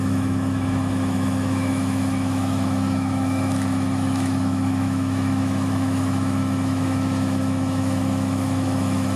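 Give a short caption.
John Deere 8800i self-propelled forage harvester working under load, chopping whole-crop rye, with the engine and chopper giving a steady, even drone, mixed with the tractor and trailer running alongside.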